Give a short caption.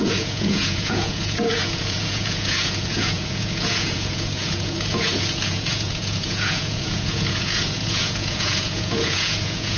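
Fried rice being stir-fried in a non-stick wok: a quiet sizzle under the repeated scrape and toss of a spatula through the rice.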